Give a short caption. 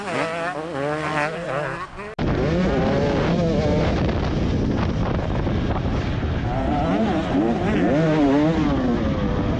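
Two-stroke engine of a 2024 KTM 250 SX motocross bike, heard from its onboard camera, revving up and down over and over with throttle and gear changes.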